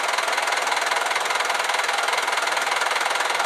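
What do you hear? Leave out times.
Mazda SUV engine idling steadily, heard close up in the open engine bay.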